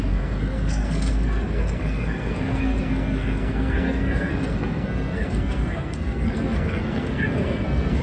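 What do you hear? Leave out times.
Busy street ambience.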